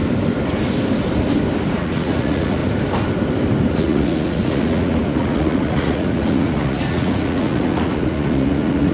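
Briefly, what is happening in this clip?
GHD Hartmann AUTOMAT PP 30 pillow packaging machine running.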